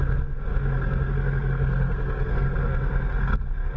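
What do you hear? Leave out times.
Sport motorcycle engine running at fairly steady revs while riding, picked up close by a bike-mounted camera.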